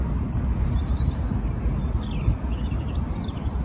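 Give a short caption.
Outdoor ambience: small birds chirping now and then over a steady low rumble.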